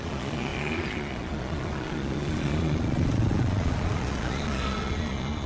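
Road traffic crossing a bridge: motorcycle and car engines and tyre noise running steadily, with one engine swelling louder around the middle as it passes close by.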